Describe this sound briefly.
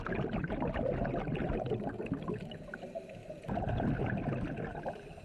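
Scuba regulator breathing heard underwater.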